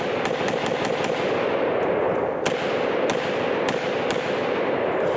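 Micro Draco 7.62×39 AK pistol fired in a rapid semi-auto string of about ten shots, quick at first and then spaced about half a second apart, the blasts and their echoes running together into one continuous roar.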